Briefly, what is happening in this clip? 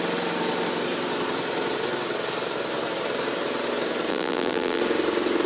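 A 2010 BMW R1200RT's air/oil-cooled boxer-twin engine starting up.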